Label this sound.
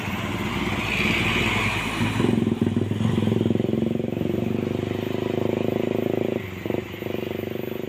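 bus engine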